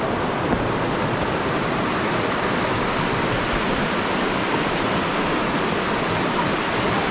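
Small glacial meltwater stream rushing steadily over stones.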